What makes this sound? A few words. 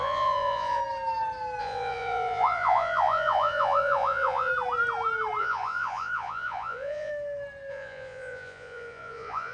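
siren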